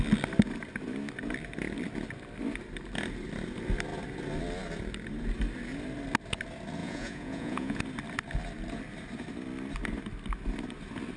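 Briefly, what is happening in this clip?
Yamaha dirt bike engine revving up and down over and over as the bike is ridden along a rough, muddy trail, with a few sharp knocks from the bike over bumps.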